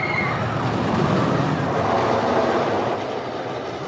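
Train of El Toro, a wooden roller coaster, rumbling along its track with riders aboard. The rumble swells to a peak in the middle and then fades away.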